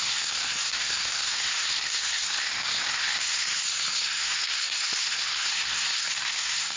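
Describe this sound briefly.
Steak sizzling loudly in a skillet over a campfire, a steady hissing fry.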